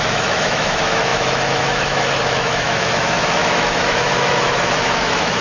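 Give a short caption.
An engine running steadily.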